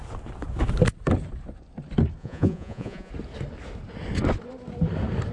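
Low wind and handling rumble on a moving action camera, with footsteps and irregular sharp knocks about once a second, the loudest about a second in.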